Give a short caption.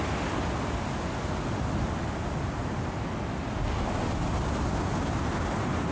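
Stormy sea: wind and waves surging in a steady rush that swells and eases.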